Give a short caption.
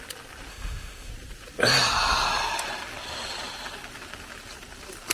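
Water scooped from a shallow spring pool with a plastic cup.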